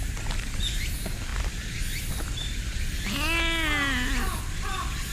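A stray cat meowing once about halfway through: a single drawn-out call, about a second long, that rises and then falls in pitch.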